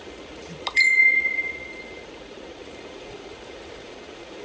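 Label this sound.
phone notification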